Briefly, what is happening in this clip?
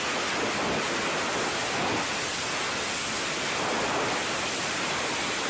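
Loud, steady roar of wind rushing over a helmet camera's microphone in skydiving freefall. It turns deeper and duller for a moment a few times.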